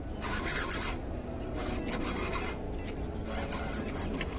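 Baitcasting reel being cranked against a hooked pike, giving irregular scratchy rubbing and scraping noises about every second or two, over a low rumble.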